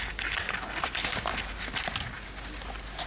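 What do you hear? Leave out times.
Baking-paper tulip muffin liner crinkling and crackling as it is peeled away from a baked muffin, a run of quick crisp paper rustles.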